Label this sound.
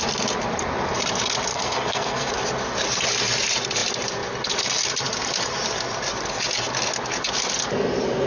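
street ambience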